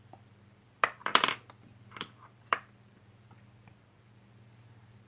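Small make-up items, pencils and cases, clicking and clattering as they are picked up and put down on a table. There is a quick cluster of clatters about a second in, then two sharper clicks about a second later, over a low steady hum.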